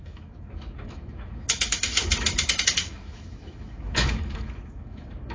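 Rope-and-pulley hoist clicking in a rapid run, about ten clicks a second, as the rope is hauled to lift the wet grain bag out of the brew kettle, with one louder knock about four seconds in.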